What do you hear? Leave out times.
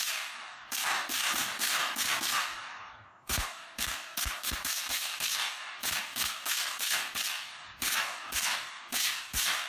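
Suppressed FN PS90 with a 10-inch barrel and an Innovative Arms Sheppard suppressor, firing 5.7×28mm rounds semi-automatically. Dozens of sharp shots come in strings, each trailing off briefly.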